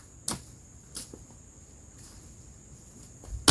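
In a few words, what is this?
machete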